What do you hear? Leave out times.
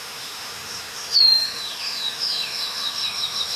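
Insects chirring in a steady, high, faintly pulsing buzz.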